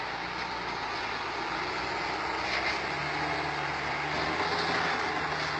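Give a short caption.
Diesel engine of a heavy log truck pulling two loaded trailers, running slowly under load as it crosses a timber trestle bridge. Sharp knocks sound now and then.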